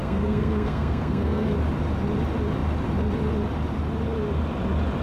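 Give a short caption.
A large engine running steadily.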